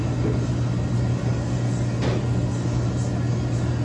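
Steady low hum of kitchen equipment, with a sharp knock right at the start and a faint click about two seconds in.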